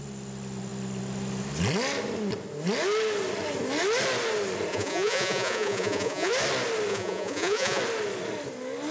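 Ferrari F430's flat-plane V8 idling through an IPE Innotech valvetronic exhaust, then, from about one and a half seconds in, revved in a steady series of quick throttle blips, about one a second, each rising and falling in pitch.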